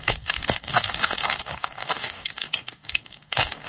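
Clear plastic packaging bag crinkling and crackling as fingers pull it open, a dense run of sharp crackles with a short lull and louder crackles near the end.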